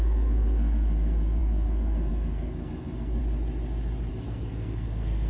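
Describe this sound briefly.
Ford Mustang Shelby GT350R's 5.2-litre flat-plane-crank V8 idling steadily with a deep exhaust rumble.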